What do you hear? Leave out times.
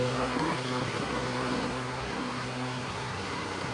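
Two small single-cylinder gasoline engines running together, unloaded and warm. Their steady drone wavers in a slow, regular beat because the two run at slightly different speeds.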